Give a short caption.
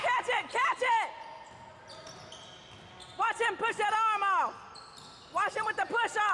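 Basketball game in an echoing gym: sneakers squeak on the hardwood floor in repeated short bursts over a ball being dribbled.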